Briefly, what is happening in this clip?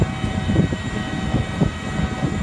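Distant freight train's diesel locomotives working: a steady low drone with a hum of several steady tones.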